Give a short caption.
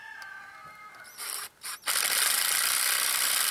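Cordless drill driving self-tapping screws into a metal tent-frame pipe joint.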